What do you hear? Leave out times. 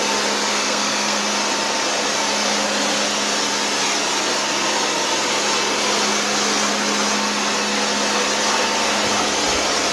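Mini high-pressure washer running steadily: the electric pump motor hums under the hiss of the water jet spraying the scooter.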